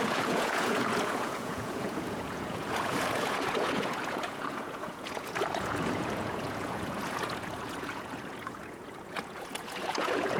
Soundscapes > Nature
Sea.Water.Waves.Splash.
Sea records with splashing Recorded that sound by myself with Recorder H1 Essential
Water, Sea-Water-Splash, Splash, Sea